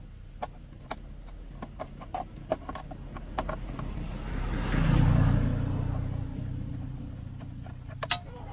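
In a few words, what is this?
hand tools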